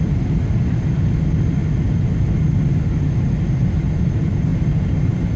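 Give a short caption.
Airliner cabin noise of a Boeing 777-300 on its landing approach, heard from a window seat over the wing: a steady low rumble of the engines and rushing air.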